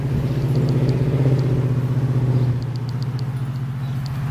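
An engine running steadily with a low, even hum, a little louder for the first three seconds and then easing off, with a few faint light ticks over it.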